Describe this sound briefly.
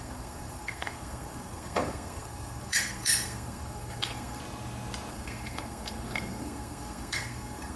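Small metal carburetor parts and a screwdriver clicking and clinking as a carburetor is taken apart by hand, in scattered light taps.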